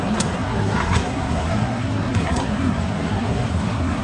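A pot of noodle soup simmering on the stove, with scattered small pops and clicks of bubbles over a steady hum.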